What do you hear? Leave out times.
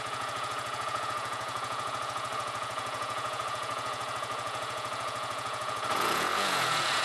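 Suzuki Gixxer SF's single-cylinder engine idling steadily.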